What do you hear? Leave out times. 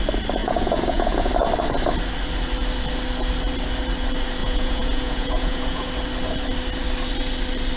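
Steady electrical hum of bench equipment, with two short bouts of scratchy scraping from a metal reballing stencil being handled on the board.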